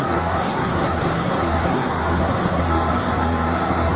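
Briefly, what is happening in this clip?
Sprinter diesel multiple unit passing slowly through a station: its diesel engines run with a steady hum and a high whine over the noise of wheels on the rails.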